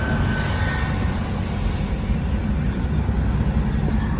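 Steady low rumble of the car's engine and tyres on the road, heard from inside the moving car's cabin.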